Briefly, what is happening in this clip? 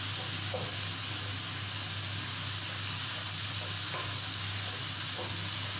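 Mixed seafood sizzling steadily as it is stir-fried in a stainless steel electric pan, with a wooden spatula now and then clicking and scraping against the pan.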